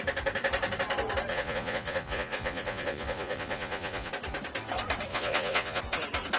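A small engine running steadily with a fast, even clatter of about a dozen beats a second.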